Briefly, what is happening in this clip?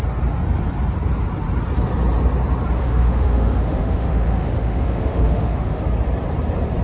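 Steady low rumble of a moving car heard from inside the cabin.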